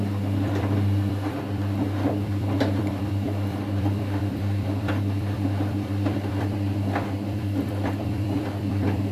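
Whirlpool FL 5065 front-loading washing machine running its rinse cycle: a steady low mains hum with water sloshing and scattered light clicks. It starts suddenly and stops suddenly.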